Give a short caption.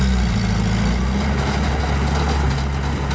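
Heavy diesel engine running steadily.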